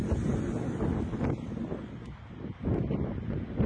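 Wind buffeting a phone's microphone outdoors, a low rumble that rises and falls in gusts.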